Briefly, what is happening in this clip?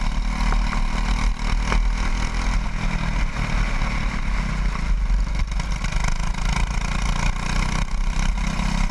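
Racing kart's single-cylinder engine running hard under load, its revs rising and falling through the corners.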